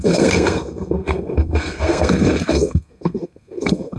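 A small plastic DIN-rail circuit breaker and its wires being handled and shifted across a wooden workbench: a rustling, scraping clatter for about three seconds, then a few light clicks.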